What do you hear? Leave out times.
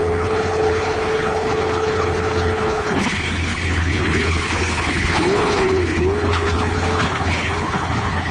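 Bobcat 773 skid-steer loader running hard, its engine and drive giving a steady high whine.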